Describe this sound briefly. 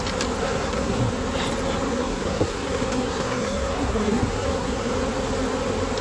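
A crowd of honeybees buzzing in a steady hum as they fly around an opened, smoked hive, with a few faint clicks here and there.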